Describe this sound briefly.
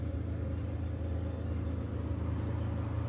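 VW up! 1.0 three-cylinder engine idling steadily, a low even hum heard from inside the cabin.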